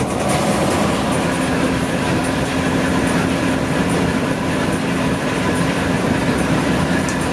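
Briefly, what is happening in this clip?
Cabin noise of a Mercedes-Benz OH 1626 coach at highway cruising speed: a steady drone of the engine mixed with tyre and road noise.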